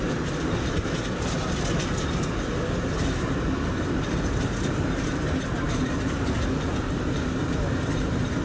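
San Francisco cable car running on its rails: a steady, loud rumble and rattle with scattered clicks and clacks.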